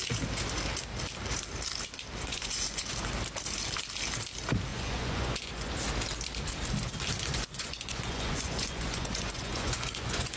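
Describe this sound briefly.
Adhesive rhinestone face decoration being peeled off the skin: a dense, continuous run of small crackles and clicks as the stones and their backing pull away.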